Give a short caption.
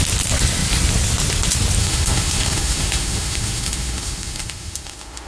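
Wood fire crackling.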